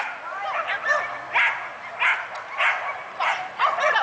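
A dog barking repeatedly, about six sharp barks, roughly one every half second.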